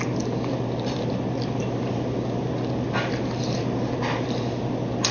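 Wet mouth sounds of a person eating spaghetti: chewing, with a few short soft smacks spread out over steady background hiss.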